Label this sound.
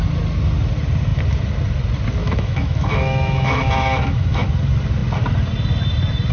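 car engine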